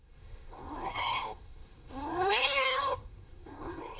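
A domestic cat meowing three times, each meow rising and then falling in pitch. The middle meow is the longest, and the last one starts near the end.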